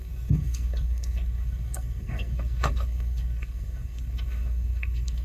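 Light, scattered clicks and taps from small tools being handled on a workbench, with a dull thump about half a second in and a sharper knock near three seconds, over a low steady hum.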